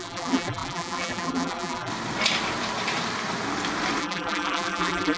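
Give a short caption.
London Transport double-deck trolleybus driving past. Its electric traction motor whines and rises in pitch as it pulls away, and the running noise swells and fades as it passes, with a few sharp clicks.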